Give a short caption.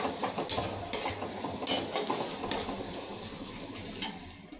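Steel spatula stirring and scraping an onion-and-spice masala frying in oil in a metal kadai.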